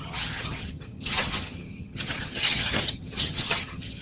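Crunchy chewing of a crispy fried chicken wing, heard as several short crackling bursts.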